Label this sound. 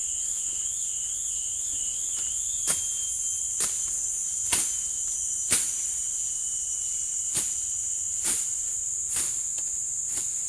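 slasher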